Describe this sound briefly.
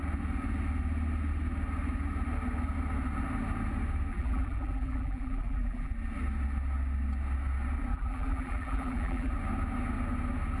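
Jet boat running at speed up a river, its engine and water jet at a steady high drone over a deep low rumble and the rush of churned water.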